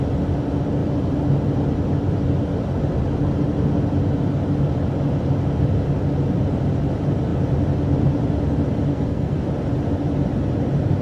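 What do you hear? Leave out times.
Steady road and engine noise heard inside a moving car's cabin: a low rumble with a constant hum.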